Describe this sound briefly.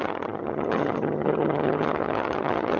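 Wind buffeting the camera microphone.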